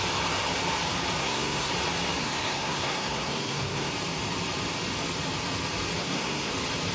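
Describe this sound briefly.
Vertical band resaw running with its blade cutting lengthwise through a mahogany beam.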